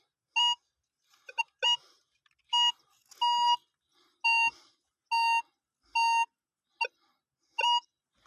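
Metal detector beeping as its coil is swept over a target. About a dozen beeps come at uneven intervals, all at one mid pitch, some short and some held longer, with a few brief lower-pitched chirps among them.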